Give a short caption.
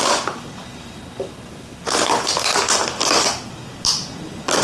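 Plastic inner wrapper of a Meiji Kinoko no Yama snack box crinkling in three bursts while chocolate mushroom snacks are taken out of it, with a few sharp clicks among the crinkles.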